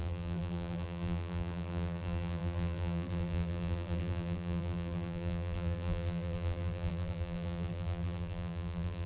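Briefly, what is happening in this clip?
The 1967 Chevrolet Camaro's freshly rebuilt 350 cubic-inch V8, fitted with headers, idling steadily.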